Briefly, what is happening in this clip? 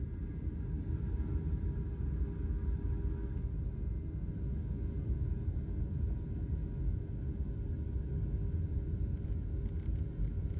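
Cabin noise of an airliner on its takeoff roll: jet engines at takeoff power give steady whining tones over a heavy rumble from the wheels on the runway.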